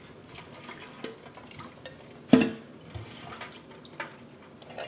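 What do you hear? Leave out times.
A steel ladle clinks and scrapes against a stainless steel pot as crayfish are lowered into the water: a run of sharp clinks.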